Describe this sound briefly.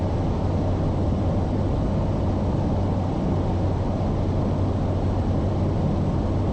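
Cessna 208 Caravan in flight on approach to land, heard from inside the cockpit: its single Pratt & Whitney PT6A turboprop engine and propeller make a steady drone with a constant low hum.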